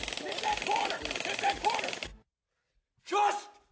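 Men's voices talking for about two seconds, then the sound cuts off abruptly; about a second later one short shouted word from a man, followed by silence.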